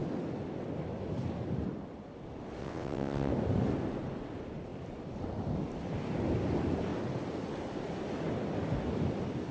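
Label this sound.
wind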